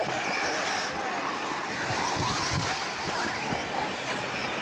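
Electric RC cars running on loose ground: a steady wash of motor and tyre noise, with a few short low thumps.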